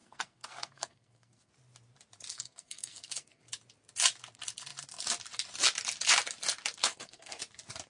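A 2020-21 Upper Deck Extended Series hockey card pack's wrapper being torn open and crinkled by hand, with the cards pulled out near the end. It makes a run of sharp crackles that starts sparse and turns dense about halfway through.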